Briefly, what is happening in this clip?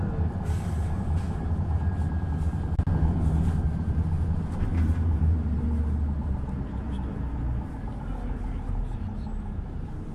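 Scania OmniLink city bus engine running and dying down as the bus slows.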